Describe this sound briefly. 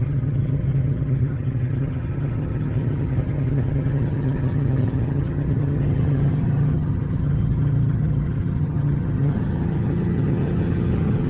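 Kubota L2501 tractor's three-cylinder diesel engine running steadily as the tractor drives off.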